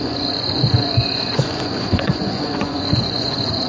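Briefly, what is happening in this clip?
Spring woods ambience: a steady high insect drone.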